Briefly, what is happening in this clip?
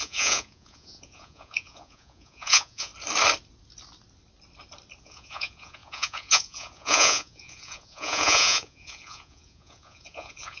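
Close-miked eating of spicy champon noodles: wet chewing and small mouth clicks, broken by several loud slurps of noodles into the mouth.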